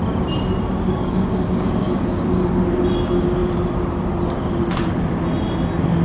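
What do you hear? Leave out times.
Steady high-pitched insect drone with groups of short repeated chirps, over a low steady hum.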